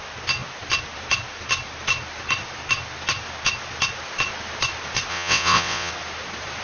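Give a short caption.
Hand hammer forging a red-hot machete blade of leaf-spring steel on a steel anvil.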